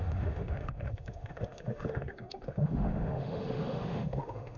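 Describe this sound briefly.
Scuba diver breathing through a regulator underwater.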